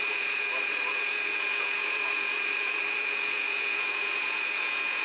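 Yak-42D cockpit voice recorder sound on the ground during engine start: a steady hiss with a constant high whine and a low electrical hum that do not change, and faint indistinct voices now and then.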